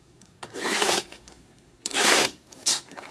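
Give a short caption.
Trading card pack wrappers crinkling and being torn open by hand, in short irregular bursts.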